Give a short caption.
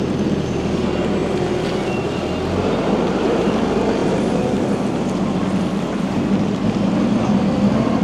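City road traffic: motor vehicles running close by, a steady rumble with an engine hum that drifts slowly in pitch.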